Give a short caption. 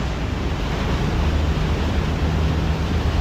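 Steady wind rushing over the microphone.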